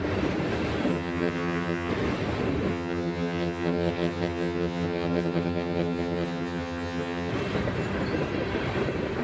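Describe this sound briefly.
Mixed freight train rolling past: the steady, loud rumble of steel wheels on the rails as tank cars, a boxcar and covered hopper cars go by.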